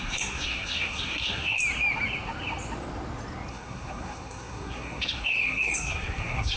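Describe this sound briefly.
Female eastern bluebird chattering.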